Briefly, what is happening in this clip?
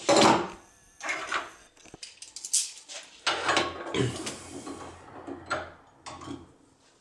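Irregular metal knocks, clunks and scrapes as a euro lock cylinder is handled and set into a steel bench vise.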